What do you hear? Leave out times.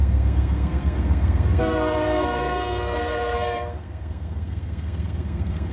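CN freight Train 492, two diesel locomotives led by CN 5696, approaching and passing. The lead locomotive's air horn sounds a series of long and short blasts.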